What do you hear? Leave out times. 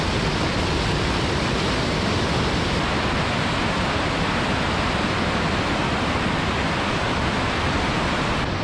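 Swollen, muddy river water rushing over a low weir and through rapids: a loud, steady wash of white water whose character shifts a few times.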